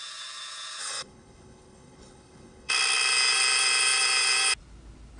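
Metal lathe cutting an aluminium billet: the tool gives a steady high-pitched whine in two stretches, the second longer and louder. Near the end comes a single sharp knock that rings briefly.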